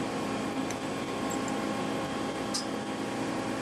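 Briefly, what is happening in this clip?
Steady machine-shop hum made up of several fixed tones.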